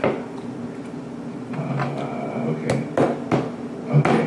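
Metal spoon tapping on an upside-down plastic bowl with a lid, a toddler drumming: irregular sharp taps, about half a dozen, most of them in the second half.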